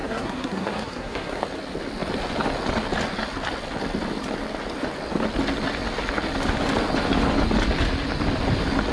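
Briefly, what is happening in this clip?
Mountain bike rolling over a rocky dirt trail: tyres crunching on gravel with sharp clicks and knocks of stones and bike rattle.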